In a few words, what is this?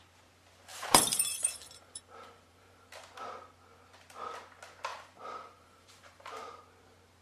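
glass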